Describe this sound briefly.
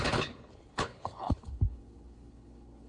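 A utensil clattering and scraping in a stainless steel pan as chopped onions are stirred.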